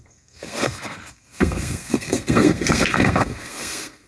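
Hands handling the cabin air filter and its plastic housing: scattered light plastic clicks and rustling, starting about one and a half seconds in after a nearly quiet start.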